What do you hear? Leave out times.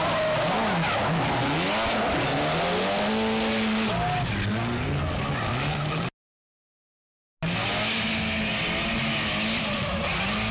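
Drift cars sliding through a corner: loud engines revving hard, their pitch swinging up and down with the throttle, over the hiss and squeal of spinning tyres.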